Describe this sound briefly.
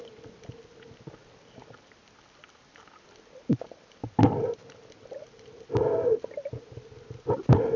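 Water sloshing and gurgling around an underwater camera, in irregular bursts, over a faint steady hum.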